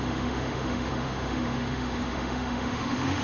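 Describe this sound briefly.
Street traffic.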